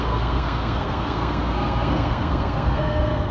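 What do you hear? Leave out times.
Steady low hum inside a standing electric commuter train.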